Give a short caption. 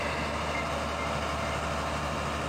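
Samsung hydraulic excavator's diesel engine running steadily as it clears trees and brush.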